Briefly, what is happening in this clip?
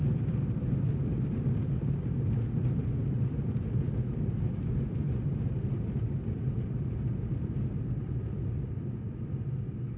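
Airliner cabin noise while rolling along the runway after landing: a steady low rumble of the engines and wheels on the tarmac.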